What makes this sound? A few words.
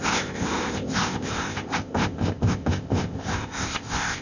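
paintbrush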